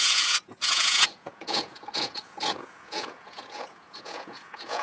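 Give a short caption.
Abrasive rubbing on a rusty metal tool blade: rust being scoured off.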